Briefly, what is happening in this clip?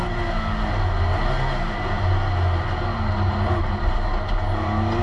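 Porsche 911 RSR's air-cooled flat-six heard from inside the cockpit under racing load, the revs climbing through the gears and dropping sharply at several shifts and braking points.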